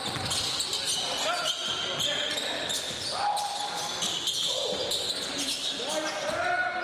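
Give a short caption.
Basketball game in a gymnasium: a ball dribbling and bouncing on the hardwood floor, with players calling out and the sound echoing around the hall.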